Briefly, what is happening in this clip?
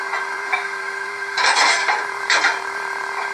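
Standing sounds from an H0 model steam locomotive's sound system: a steady hum under irregular metallic clanks and short hisses.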